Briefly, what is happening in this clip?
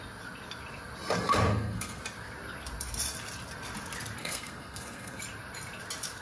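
Rinsed rice being tipped from a plastic container into a pot of boiling spiced water.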